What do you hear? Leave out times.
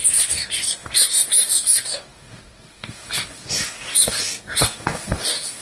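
A puppy chewing a squeaky dog toy, setting off rapid high squeaks in two long runs with a lull between them, in which a few knocks are heard.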